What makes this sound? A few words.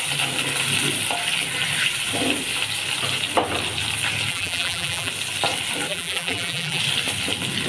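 frying oil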